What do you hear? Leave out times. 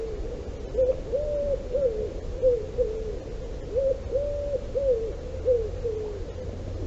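Pigeon cooing in repeated phrases, each a short coo, a longer held coo and a few short ones, with a low steady rumble underneath.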